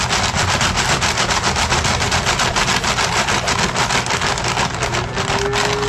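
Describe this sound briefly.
Paper bag of agricultural lime rustling and crinkling as the lime is shaken out into plastic buckets.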